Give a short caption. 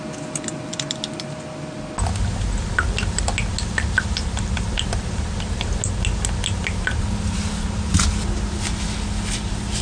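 Light metallic clinks and clicks of cutlery and tableware at a café table over a low room rumble.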